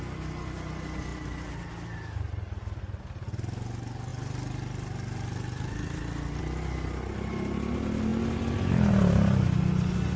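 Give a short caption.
Motorcycle engine running as the bike rides along, its pitch rising and falling with speed.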